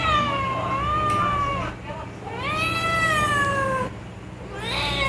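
A cat meowing three times, each meow long and drawn out, about a second and a half, sliding down in pitch toward its end.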